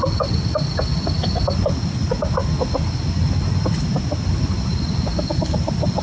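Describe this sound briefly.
Wild red junglefowl clucking in faint runs of short, quick calls.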